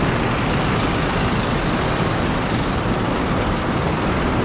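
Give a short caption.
Steady city street traffic noise, with motor vehicles passing.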